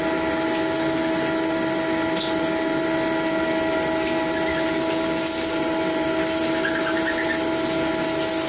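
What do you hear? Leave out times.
Drum-style wet-and-dry vacuum cleaner running steadily with a constant motor whine, its nozzle cleaning out the bin and cyclone of a Dyson Small Ball vacuum. A few brief hisses and scrapes come as the crevice tool moves over the plastic.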